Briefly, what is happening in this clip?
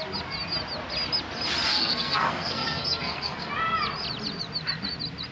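Chicks peeping continuously in rapid, high, falling notes while a naked-neck hen broods them, giving a few low clucks.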